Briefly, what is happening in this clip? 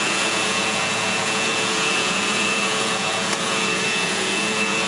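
Sebo X7 upright vacuum cleaner running steadily as it is pushed over carpet and a shaggy rug, with a thin, steady high whine over its motor hum.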